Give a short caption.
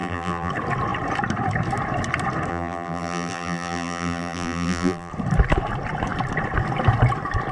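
A scuba diver's regulator breathing heard underwater.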